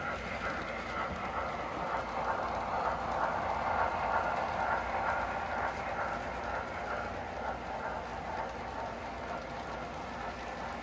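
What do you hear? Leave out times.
O gauge model trains running past close by.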